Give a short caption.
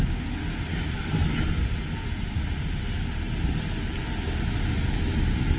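Street traffic: a steady rumble of road vehicles passing.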